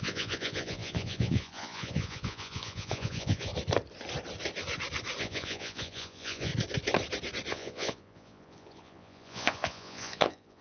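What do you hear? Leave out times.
Fast back-and-forth rubbing strokes on a shoe, dense and continuous, with two short breaks.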